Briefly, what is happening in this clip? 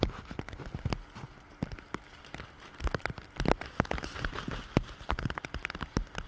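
Freezing rain pattering densely on an ice-crusted tarp, tent and snow, as a steady mass of small irregular ticks.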